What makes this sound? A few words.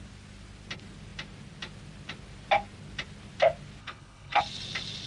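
clock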